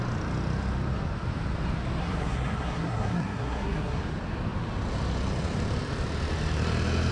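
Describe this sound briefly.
Street traffic.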